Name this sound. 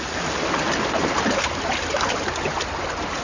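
sea waves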